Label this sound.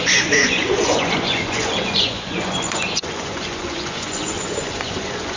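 bird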